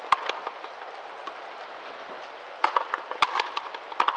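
A frontenis rally: sharp cracks of a hard rubber ball struck with tennis racquets and slapping off the front wall and floor. One crack comes early, then a lull of about two seconds, then quick runs of strikes through the last couple of seconds.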